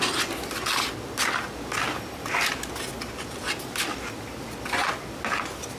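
A plastic card dragging gesso across glued book-page paper on a canvas board, in a quick series of short scraping strokes.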